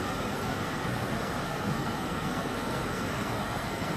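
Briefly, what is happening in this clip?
A swollen, muddy river in flood, its water rushing steadily over rocks and gravel.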